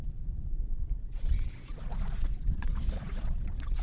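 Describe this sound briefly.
A hooked redfish thrashing and splashing at the surface beside a kayak as it is brought to the landing net.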